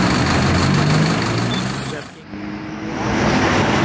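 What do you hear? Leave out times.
Diesel city bus pulling away.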